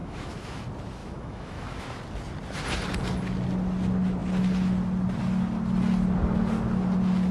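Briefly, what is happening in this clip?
Footsteps crunching through snow in a quick even rhythm.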